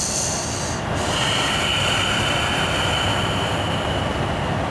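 Slow, audible breathing of a woman holding the downward-dog yoga pose: one long, steady breath beginning about a second in and stopping just before the end.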